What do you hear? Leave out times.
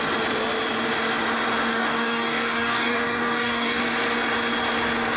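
Boeing 777-300ER's two GE90 turbofan engines running at taxi power: a steady jet rush with a high whine.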